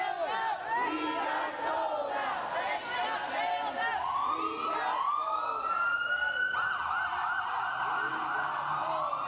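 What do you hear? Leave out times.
A crowd of protesters shouting.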